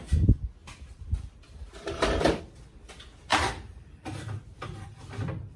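Rummaging through workshop drawers and tools in search of a hand saw: a drawer sliding and about five separate knocks, clatters and scrapes spread over the few seconds.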